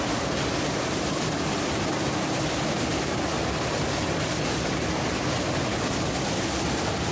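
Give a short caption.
Water rushing steadily over a small rocky waterfall and down a stream cascade.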